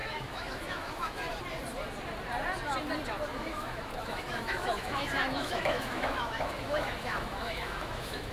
興國公有市場, Zhongli Dist. - in the market
Walking in the market
23 June, 11:09